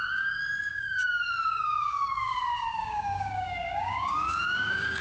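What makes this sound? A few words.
siren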